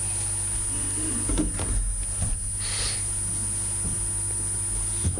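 A man's footsteps and a few knocks as he reaches a wooden lectern and settles at its microphone, with a short rustle about two and a half seconds in and a sharp click near the end. Underneath, a steady electrical hum with a high whine.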